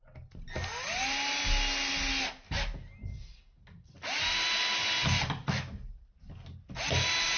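Milwaukee M12 cordless drill driving screws through a cabinet hanging bracket into plugs in a lightweight block wall. It runs three times, each run a whine that rises quickly and then holds a steady pitch for a second or two.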